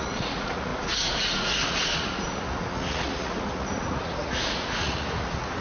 Soundscapes > Nature
20250312 Collserola Crow
Urban Ambience Recording in collab with Narcís Monturiol Institute, Barcelona, March 2025. Using a Zoom H-1 Recorder.
Nature, Crow, Collserola